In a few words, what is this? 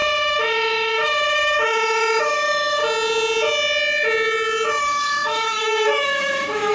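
ambulance siren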